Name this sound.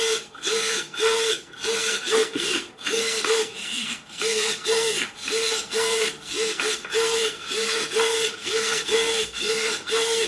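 servo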